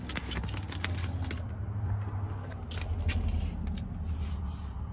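Vinyl wrap film being peeled and crumpled off a steering-wheel bezel, a quick run of crackles and crinkles that is densest in the first couple of seconds, over a low steady rumble.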